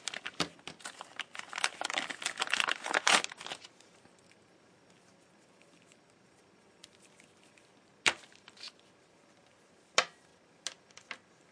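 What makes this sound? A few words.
plastic bag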